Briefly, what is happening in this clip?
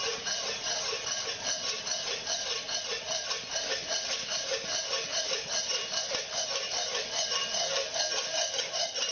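Large bells worn by masked devils in a Saint Nicholas procession, clanging in a steady rhythm with their walking steps and growing louder as the group comes closer.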